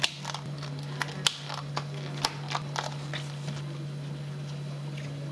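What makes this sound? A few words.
clicks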